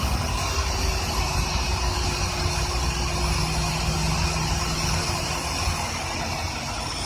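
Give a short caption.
Pen-style mini polisher's small electric motor running, its foam pad buffing car paint.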